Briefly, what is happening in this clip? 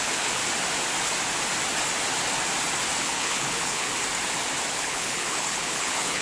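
Heavy rain pouring down with a steady, even hiss.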